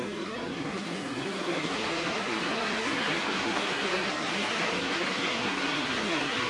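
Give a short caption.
Freight train of car-carrier wagons rolling past.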